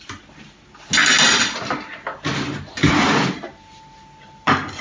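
Kitchenware handled on a countertop: a small metal mesh sieve set down on a plate and a plastic container and its lid moved about, giving a few short clatters and scrapes. The loudest comes about a second in, and a sharp knock comes near the end.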